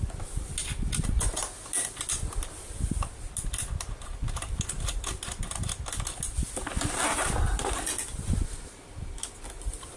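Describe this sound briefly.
Scattered light clicks and knocks of vintage Hoover vacuum cleaner parts, the handle and its bolts, being handled.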